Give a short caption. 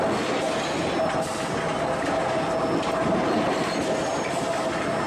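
Steel ball roll-forging production line running: a loud, steady machine noise with one constant whine, broken by irregular clicks and knocks.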